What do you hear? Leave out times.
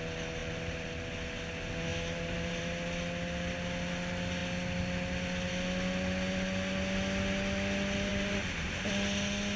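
Suzuki sport bike's engine at road speed under heavy wind rush on the microphone.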